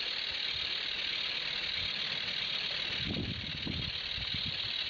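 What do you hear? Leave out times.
Model diesel locomotive's DCC sound decoder playing diesel engine sound through its small on-board speaker, thin and high with little bass. It grows steadily louder as the locomotive hauls its freight train closer.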